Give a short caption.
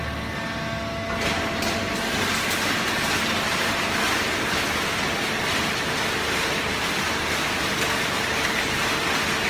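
Fully automatic horizontal cardboard baling press running: a steady, loud mechanical din with a hum from its hydraulic power unit.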